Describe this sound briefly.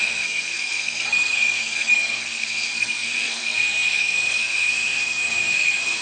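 Multicopter's electric motors and propellers running in flight, heard close up from the phone riding on the craft: a loud, steady high whine over a rushing hiss.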